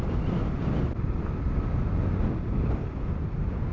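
Strong wind buffeting the microphone of a Honda CRF250L motorcycle riding through a sandstorm: a steady low rushing rumble, with the bike's engine running underneath.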